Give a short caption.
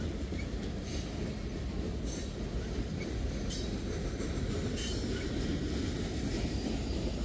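Norfolk Southern freight train's cars rolling past: a steady, loud rumble and clatter of steel wheels on the rails.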